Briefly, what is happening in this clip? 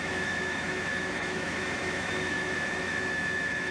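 Sapphire 870 truck-mount carpet cleaning machine's engine and vacuum blower pulling vacuum with no hose attached.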